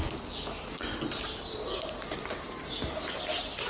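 Birds chirping faintly in the background, with a few light plastic clicks as the gasket is pressed into the door-handle opening.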